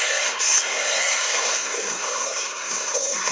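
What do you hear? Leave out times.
Small electric motors and gearboxes of a radio-controlled model excavator whining as it digs, lifts and swings its bucket, the pitch rising and falling in short glides as each movement starts and stops.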